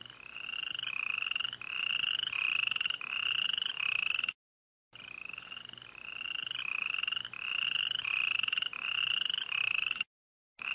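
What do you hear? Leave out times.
A toad calling.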